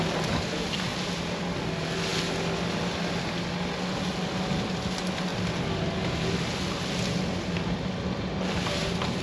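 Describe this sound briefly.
Diesel machinery engine running steadily under load, with a held low hum and scattered sharp clicks and cracks over it. It starts after a brief silence.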